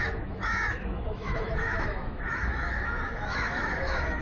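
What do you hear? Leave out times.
Crows cawing over and over.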